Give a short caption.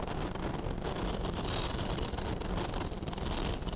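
MBTA Red Line subway train running through a dark tunnel, heard from inside the car: a loud, steady noise of wheels on rails and motors, heaviest in the low end.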